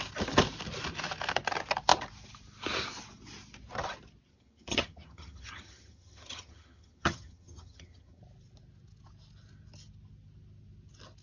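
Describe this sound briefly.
Paper being handled and torn.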